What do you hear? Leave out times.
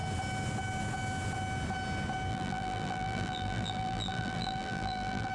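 Level-crossing warning siren sounding one continuous, unbroken high tone over a steady low rumble.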